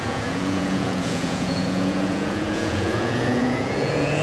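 BMW M6's twin-turbo V8 running through a full Akrapovic exhaust with the catalytic converters removed, as the car pulls away; the engine note holds fairly steady and dips slightly near the end.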